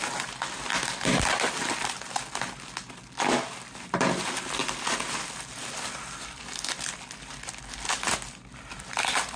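Plastic wrapping around a phone crinkling and crackling in irregular bursts as it is cut open with a utility knife and pulled off by hand, with a few sharper crackles.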